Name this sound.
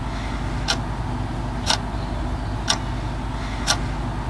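clock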